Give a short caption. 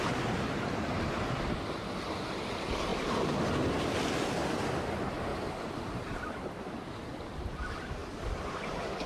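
Surf breaking and washing against the rocks of a jetty, with wind buffeting the microphone.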